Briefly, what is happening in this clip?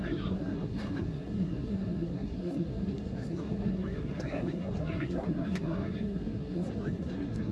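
Steady cabin noise of a jet airliner taxiing on the ground: an even, constant rumble with a low hum from the engines at idle.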